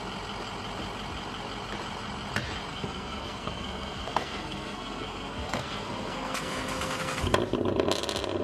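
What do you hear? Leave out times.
Ford Mustang GT's 5.0 V8 cold-started.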